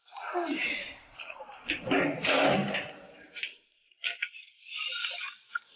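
A person speaking, in two stretches: a longer one through the first half and a shorter one near the end.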